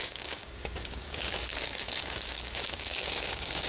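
Clear plastic zip-top baggie crinkling as a bundle of plastic diamond painting pens is pushed into it: a sharp rustle right at the start, then a run of crinkling from about one and a half seconds in.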